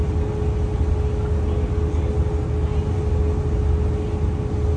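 Boat engine running steadily: a low drone with a steady mid-pitched hum over a wash of noise.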